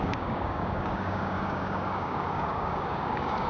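1998 Mazda B4000's 4.0-litre V6 idling steadily, heard through its exhaust.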